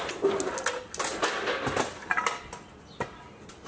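Wooden furniture clattering and knocking as it is thrown into the back of a truck: a run of sharp knocks and scrapes through the first two and a half seconds, then a single knock a little after three seconds.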